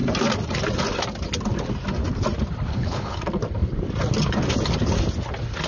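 Wind buffeting the microphone and water noise on a small open fishing boat, with a steady low rumble, broken by several sharp knocks and thuds as a stingray and its line are hauled onto the wooden deck and handled.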